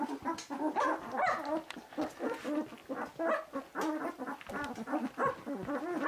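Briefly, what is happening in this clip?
Ten-day-old Labradoodle puppies squealing and whining: many short, rising and falling cries that overlap with hardly a pause.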